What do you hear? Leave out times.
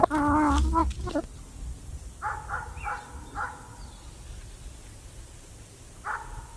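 Domestic hens calling.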